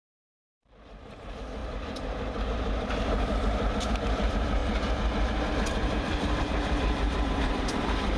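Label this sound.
diesel locomotive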